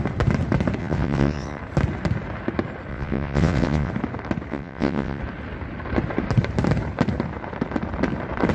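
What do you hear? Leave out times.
Large aerial fireworks display: many shells bursting in quick succession, a dense, unbroken barrage of booms and crackles overlapping one another.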